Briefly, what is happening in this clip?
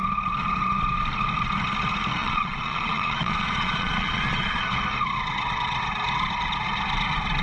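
Motorcycle engine running while riding a dirt track, its pitch rising and falling with the throttle, under wind and tyre noise.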